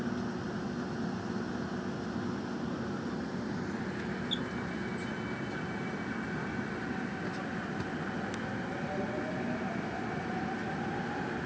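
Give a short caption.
Daejeon Metro Line 1 subway train heard from inside the car as it runs through a tunnel: a steady rumble of wheels on rail with a constant hum.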